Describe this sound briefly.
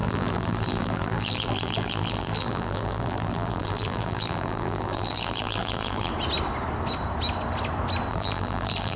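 Small birds chirping over and over, each call a quick run of high, evenly spaced notes, with a steady outdoor background.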